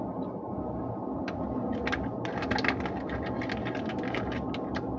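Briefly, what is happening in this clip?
Crinkling and rustling of a Lifebuoy soap bar's plastic wrapper handled in the hands as the bar is pulled out of it, with a steady low hum underneath.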